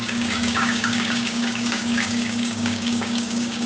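A coated trout fillet pan-frying in shallow hot oil in a skillet over medium heat: a steady sizzle with dense crackling and popping.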